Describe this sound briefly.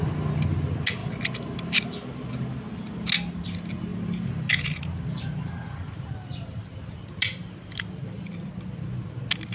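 Scattered sharp clicks and taps of small metal parts being handled: an aluminium trigger housing, a threaded rod and screws.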